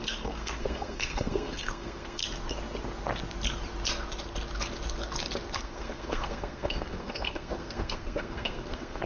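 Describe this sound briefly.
Chewing and biting into a fried cheese ball.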